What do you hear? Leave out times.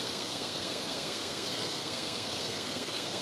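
Waterfall and churning white water rushing in a steady, dense roar.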